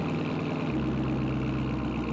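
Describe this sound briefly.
Chevrolet Camaro ZL1's supercharged V8 cold idling, fast and loud just after start-up.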